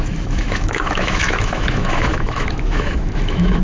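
A plastic mixing stick stirring casting plaster and water in a plastic bucket, with irregular scraping and small knocks against the bucket's sides as the lumps are worked out of the mix.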